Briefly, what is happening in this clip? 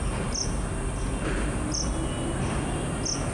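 Steady high-pitched insect drone.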